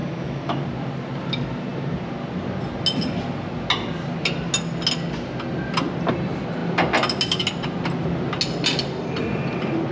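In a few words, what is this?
metal clinking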